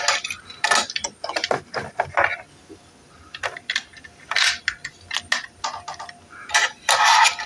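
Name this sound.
toy train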